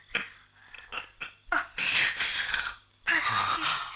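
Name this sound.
breathing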